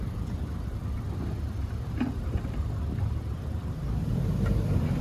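An off-road vehicle's engine running at low revs, a steady low rumble with a few faint clicks over it.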